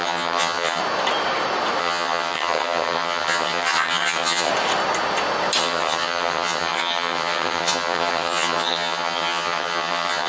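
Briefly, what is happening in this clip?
Light, irregular metallic clicks and taps of a hand tool and small parts being worked on a garden-tractor engine's carburetor linkage.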